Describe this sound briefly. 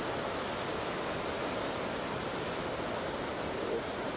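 Heavy ocean surf heard from the beach: a steady rush of big waves breaking and white water washing in.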